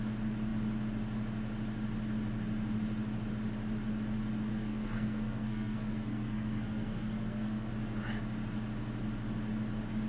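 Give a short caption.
Steady low machine hum, unchanging throughout, with a few faint light ticks now and then.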